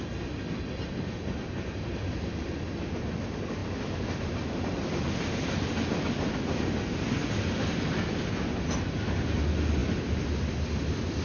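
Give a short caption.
Freight cars, open-top hoppers and tank cars, rolling steadily past, their wheels clattering over the rails.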